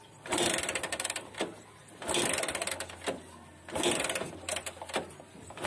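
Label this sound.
motorcycle kick-start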